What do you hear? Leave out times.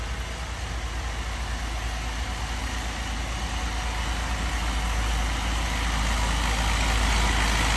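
Small narrow-gauge diesel locomotive running as it approaches and passes along the track.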